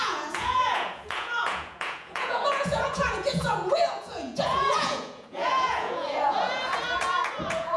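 Hands clapping irregularly among loud, excited voices: a preacher shouting and a congregation calling back.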